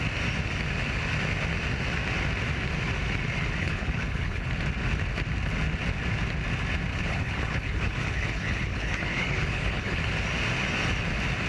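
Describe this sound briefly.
Dirt-track modified race car running at racing speed, its V8 engine loud and steady as heard from a roof-mounted camera, with wind rushing over the microphone.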